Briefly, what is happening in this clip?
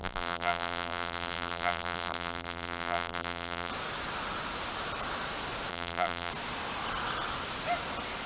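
Fox barking in the distance.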